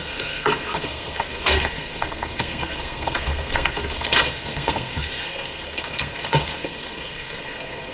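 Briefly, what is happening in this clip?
Scattered small clicks, taps and scrapes of an induction cooker's plastic casing and test leads being handled on a workbench.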